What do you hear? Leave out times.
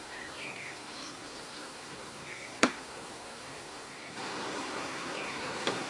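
A hand tool working rusty steel parts of an old steelyard.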